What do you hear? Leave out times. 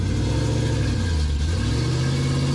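Cammed 5.0-litre V8 of a 1987 Ford Mustang GT being revved through its exhaust.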